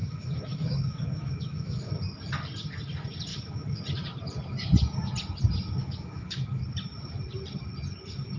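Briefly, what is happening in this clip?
Eurasian tree sparrows chirping in many short, repeated calls over a steady low background rumble.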